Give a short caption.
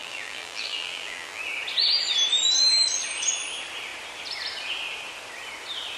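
Wild birds calling in forest: repeated high whistled calls that slide down in pitch.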